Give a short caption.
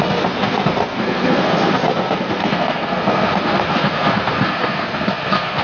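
Flying Scotsman, a three-cylinder LNER A3 Pacific steam locomotive, passing close by with its train.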